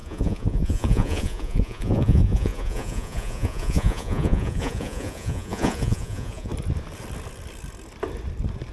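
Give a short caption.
CUBE Cross Race Pro gravel bike rolling over a rough dirt trail: steady tyre rumble with wind buffeting the action camera's microphone. Frequent irregular knocks and rattles come as the bike jolts over bumps and roots.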